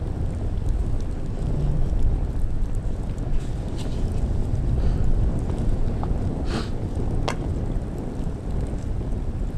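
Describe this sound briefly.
Wind rumbling on the microphone while a wood bonfire crackles, with a few sharp pops.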